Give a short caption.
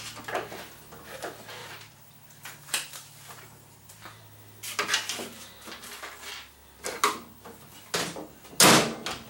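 Scattered clicks and knocks from handling a microwave oven's door and swung-out front control panel while its door interlock switches are tested.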